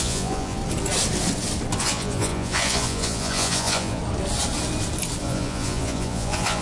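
Thin plastic carrier bag rustling and crinkling as goods are packed into it, with a few sharp clicks, the loudest about six and a half seconds in, over a steady low hum.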